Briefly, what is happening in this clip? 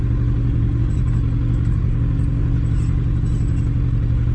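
Kawasaki Ninja 1000's inline-four engine running steadily at low revs, with no rise or fall in pitch.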